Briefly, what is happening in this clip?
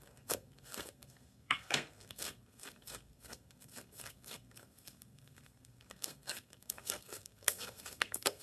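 Glossy slime being peeled off a plastic tray and handled.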